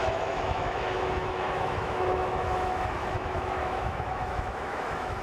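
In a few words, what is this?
jet aircraft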